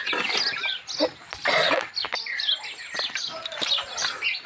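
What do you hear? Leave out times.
Many small birds chirping and twittering together.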